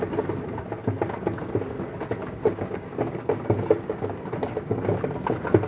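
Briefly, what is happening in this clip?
Heavy rain beating on a window, a dense, steady patter of drops.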